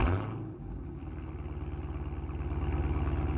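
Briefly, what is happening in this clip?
Car engine heard at the exhaust tip.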